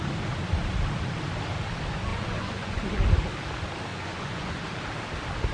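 Outdoor forest ambience: a steady rushing hiss with low, gusty rumbling from wind on the microphone, swelling most about two and a half seconds in.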